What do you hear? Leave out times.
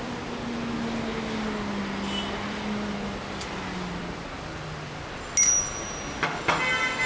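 Road traffic at a busy bus junction.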